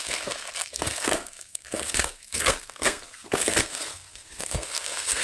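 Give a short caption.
Plastic bubble wrap crinkling and crackling as it is handled, pulled and torn away from a cardboard shipping box, with frequent sharp irregular cracks.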